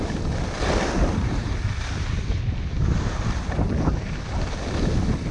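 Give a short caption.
Wind buffeting a body-mounted camera's microphone during a fast ski descent, mixed with the scrape and hiss of skis on packed snow that swells with each turn.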